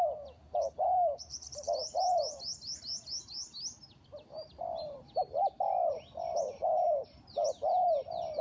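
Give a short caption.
Spotted doves cooing: bouts of short, low, evenly repeated notes.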